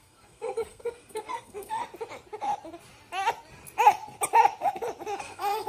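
A baby laughing: a quick run of short, high-pitched giggles and squeals, loudest about four seconds in.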